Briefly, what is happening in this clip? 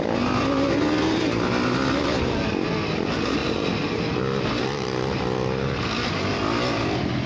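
Yamaha YFZ450 sport quad's single-cylinder four-stroke engine running hard on a trail ride, its revs rising and falling again and again with the throttle, over a steady rush of wind noise.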